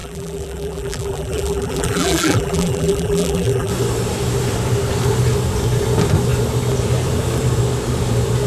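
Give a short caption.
Chinese cleaver slicing large green onion stalks on a plastic cutting board.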